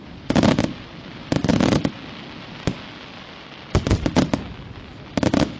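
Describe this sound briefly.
Aerial firework shells bursting.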